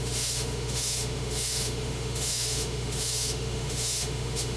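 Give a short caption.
Push broom sweeping a floor.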